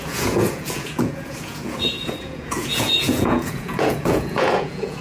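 Cardboard shipping box and a glossy foldable laptop table being handled as the table is slid out of the carton: rubbing and scraping, a couple of short high squeaks near the middle, and a quick run of sharp knocks as the table comes free.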